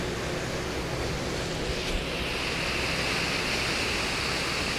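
Steady rushing noise of a swollen, fast-flowing river mixed with wind on the microphone, with a faint click about two seconds in.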